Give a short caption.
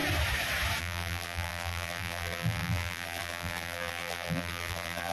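Steady hiss of small water fountain jets and mist sprayers.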